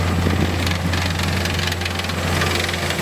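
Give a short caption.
M4 High Speed Tractors' six-cylinder Waukesha petrol engines running steadily as the tracked tractors drive over sandy ground.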